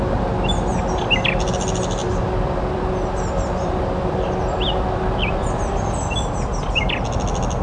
Hauptstraße, Berlin, Germany - Nightingale with heavy traffic
I'm surprised how close to the busy Hauptstrasse this Nightingale is prepared to live.